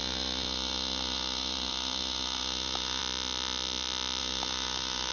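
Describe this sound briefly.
AC TIG welding arc on an aluminum plate.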